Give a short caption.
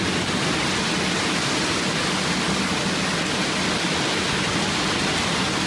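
Heavy rain falling steadily in a thunderstorm, an even hiss with no breaks.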